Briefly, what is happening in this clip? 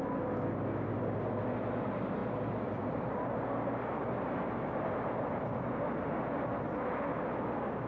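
Steady city street traffic noise: a continuous rumble and hiss of passing cars.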